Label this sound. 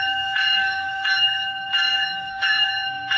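train bell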